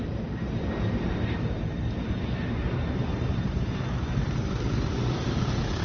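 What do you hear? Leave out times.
Jet airliner climbing overhead after takeoff.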